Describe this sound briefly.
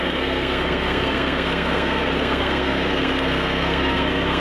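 Small petrol engine running steadily.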